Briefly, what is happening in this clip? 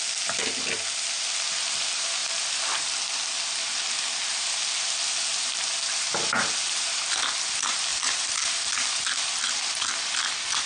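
Butternut squash and onion frying in a nonstick pan with a steady sizzle, stirred with a wooden spatula.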